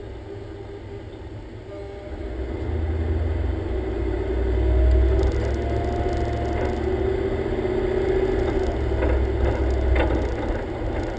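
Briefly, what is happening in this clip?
Car driving through city streets, heard from a microphone mounted outside on the front of the car.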